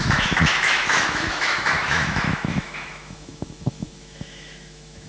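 A small audience applauding for about three seconds, then fading out, followed by a few scattered knocks and taps.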